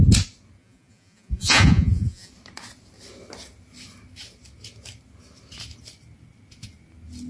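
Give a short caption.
Black plastic compression coupling being handled and screwed onto plastic pipe: plastic knocking, rubbing and clicking.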